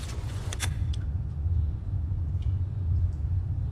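A low steady rumble with a few sharp clicks: two close together just under a second in, then fainter ticks later.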